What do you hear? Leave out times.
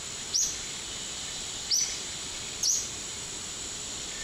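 Forest ambience: a steady high insect drone.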